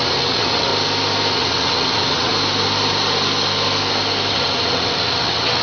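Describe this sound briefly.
Steady drone of a running workshop machine motor, even and unchanging throughout.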